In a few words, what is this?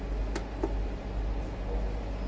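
push-button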